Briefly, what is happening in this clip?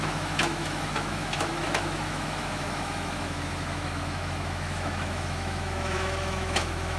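Diesel engine of a CAT hydraulic excavator running steadily while its boom and bucket work to free the machine from the mud, with a few brief knocks.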